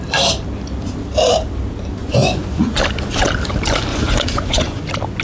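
A person chewing food with a few crunching bites about a second apart, then quicker, softer chewing.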